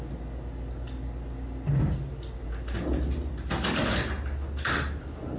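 Two sharp knocks, about one and a half and about four and a half seconds in, with rustling noise between them, over a low steady rumble.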